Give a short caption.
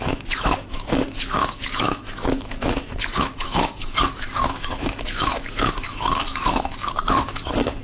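Hard ice being bitten and chewed close to the microphone: a slab of moulded ice cubes cracking and crunching between the teeth in a continuous rapid run of sharp crunches.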